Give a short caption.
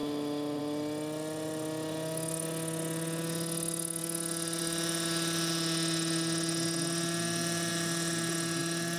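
Vintage radio-controlled model helicopter running steadily as it hovers low over the grass.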